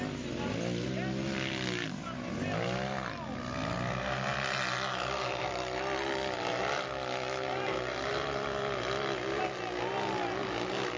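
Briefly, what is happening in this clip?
Side-by-side UTV engines revving hard under load on a steep dirt hill climb, their pitch rising and falling again and again.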